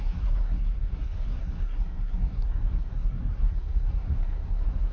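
Steady low road and engine rumble of a car driving along a town street, heard from inside the cabin.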